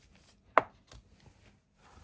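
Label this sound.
power tool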